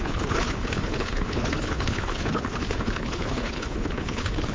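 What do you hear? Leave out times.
Mountain bike riding down a rough, rocky trail: wind noise on the camera microphone over tyre roar, with many small knocks and rattles from the bike on the rocks.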